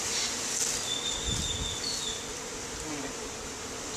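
Honeybees buzzing in a steady hum around an opened hive as its comb frames are lifted out.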